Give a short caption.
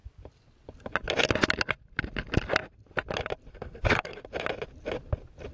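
Handling noise right at the camera.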